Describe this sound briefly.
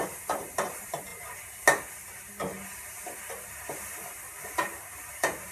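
Metal spatula scraping and clinking against a wok in irregular strokes while food is stir-fried, over a steady sizzle.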